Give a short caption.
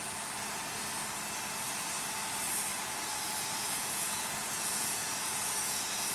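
Abrasive rail saw cutting through a steel rail with a steady high whine.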